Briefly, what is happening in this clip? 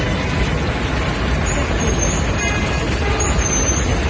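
Wet city street ambience: steady traffic noise from cars and a bus on rain-soaked road.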